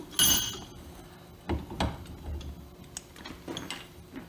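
Metal parts of a Harley-Davidson Road Glide front fork clinking as the fork tube is handled during disassembly. One sharp, ringing metallic clink comes about half a second in, followed by two lighter knocks about a second later and a few faint ticks.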